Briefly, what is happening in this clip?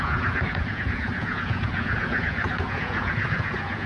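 Miniature railway train running along 7¼-inch gauge track: a steady rumble of wheels on the rails.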